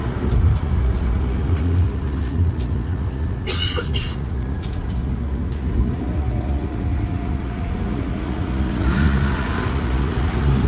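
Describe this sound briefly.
Scania OmniLink CK270UB city bus running, its engine a steady low drone. A whine rises and falls several times as the bus speeds up and slows down.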